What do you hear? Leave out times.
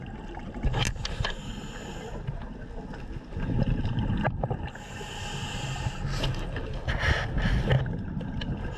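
Scuba diver breathing through a regulator underwater.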